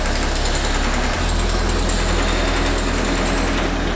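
Chipping hammer on a PAM manipulator arm hammering rapidly against a concrete ceiling, breaking away spalled concrete, over a steady low machine hum.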